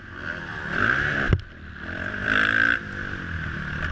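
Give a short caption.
Motocross dirt bike engine revving up and falling back again and again through the gears as the bike is ridden hard, heard from a helmet-mounted camera over a steady rushing noise, with occasional clatters.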